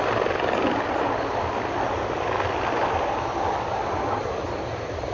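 The twin Honeywell F124 turbofans of an Aermacchi M-346 jet trainer in a display flight overhead: a steady jet rush with no distinct pitch, easing off slightly near the end.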